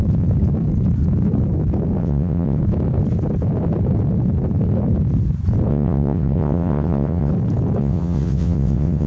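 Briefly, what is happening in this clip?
Wind buffeting the microphone: a heavy, rough rumble throughout, over the sound of water stirred by people wading in a shallow ditch.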